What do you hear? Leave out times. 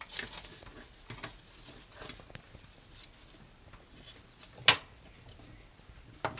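A parrot's beak and feet scratching, tapping and clicking on a cup and countertop while it forages: scattered small clicks and short rustles.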